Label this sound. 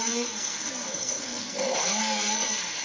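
chainsaw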